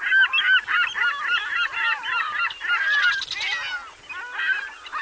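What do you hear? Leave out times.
A large flock of birds calling over one another, many short overlapping calls at once.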